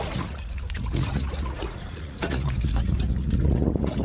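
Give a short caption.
Wind buffeting the microphone over choppy water slapping against a small boat, with scattered knocks.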